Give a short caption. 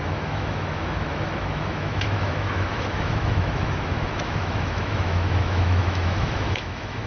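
Pruning shears snipping fruit-tree branches back to stubs.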